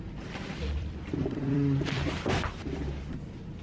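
A man's short, steady-pitched groan, then about two and a half seconds in a sudden loud crackle of plastic wrap being handled close to the microphone, over a low rumble of handling noise.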